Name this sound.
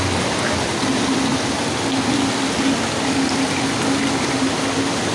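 pouring water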